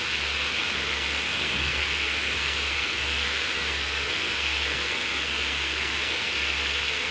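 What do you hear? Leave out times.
Steady background hiss, with a low hum underneath that cuts out briefly now and then.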